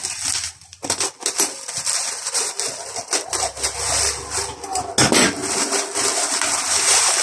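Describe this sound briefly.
Thin plastic bag crinkling and rustling as it is worked off a small potted plant cutting.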